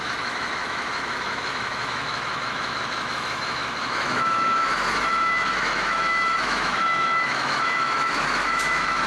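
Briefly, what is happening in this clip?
WOLF WL500 wheel loader's six-cylinder diesel engine (Shangchai-built CAT 3306B) running as the loader drives and manoeuvres.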